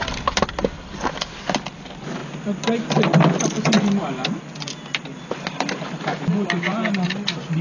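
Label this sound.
headset case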